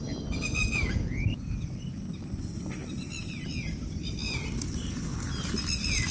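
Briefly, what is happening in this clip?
Birds chirping faintly, in short scattered calls, over quiet outdoor background hiss.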